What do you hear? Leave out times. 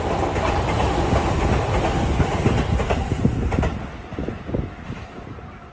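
Sotetsu Main Line electric commuter train passing by, with wheels clacking over the rails.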